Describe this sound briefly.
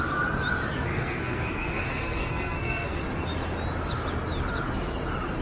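Outdoor ambience: a steady low rumble with short bird chirps throughout.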